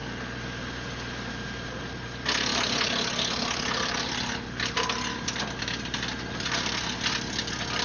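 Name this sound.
wood chipper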